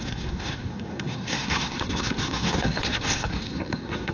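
A sheet of paper being handled close to the microphone, rustling and crackling in irregular sharp clicks. The crackling grows busier from about one and a half seconds in.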